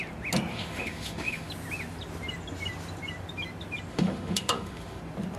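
A bird singing a string of short, repeated chirps, about two a second, then a brief twitter. A few sharp metallic clicks and knocks come from a valve spring compressor being squeezed down on a cylinder head, the loudest about four seconds in, over a steady low background hum.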